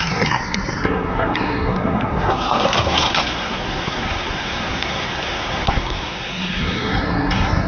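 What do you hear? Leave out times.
Hands and a body sloshing and splashing in shallow muddy water, with many small scattered splashes and knocks.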